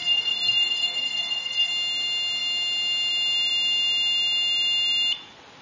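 Small black Arduino-driven buzzer sounding a steady, high-pitched continuous beep that cuts off suddenly about four and a half seconds in, as the potentiometer reading switches it off.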